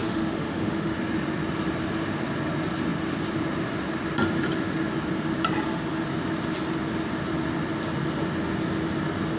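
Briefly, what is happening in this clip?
Steady hum of a kitchen range-hood exhaust fan.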